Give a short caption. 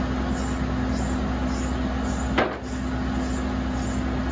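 Sawmill machinery running steadily and loud.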